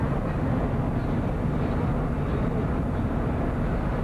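Steady road noise heard inside a moving car: engine and tyre rumble at cruising speed.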